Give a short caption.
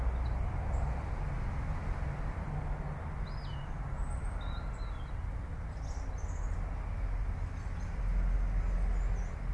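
Steady outdoor rumble and hiss, strongest in the low end.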